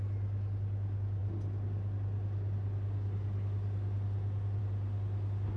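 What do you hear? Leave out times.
Car ferry's engines running with a loud, steady low drone.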